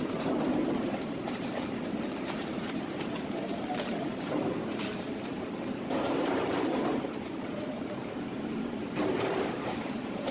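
Steady machine noise of a commercial kitchen, with a few scattered clattering knocks of things being handled, the loudest a second-long clatter about two-thirds of the way through.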